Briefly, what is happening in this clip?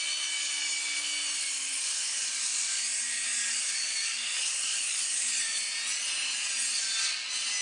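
Benchtop table saw running and cutting 3/4-inch plywood, its motor tone dipping and recovering as the wood is fed through the blade.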